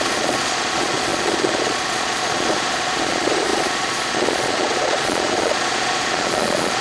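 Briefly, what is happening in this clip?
Vacuum running steadily, drawing up dust, with repeated hand strokes of a sanding stick rasping along the edge of a floor tile as the overhang is sanded flush with the board.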